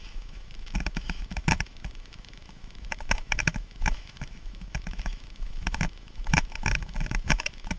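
Mountain bike clattering and rattling over a bumpy dirt singletrack: irregular knocks in quick clusters, over a steady low rumble.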